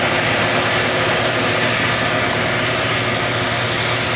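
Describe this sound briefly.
Case IH Quadtrac 580 tracked tractor's diesel engine running under load as it pulls a wide cultivator through stubble, with a whine over the engine noise. It grows louder as the tractor draws near.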